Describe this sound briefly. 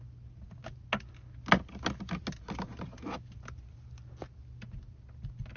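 Irregular light clicks, taps and plastic crinkles from clear photopolymer stamps being handled in their plastic sleeve and set on an acrylic stamping block.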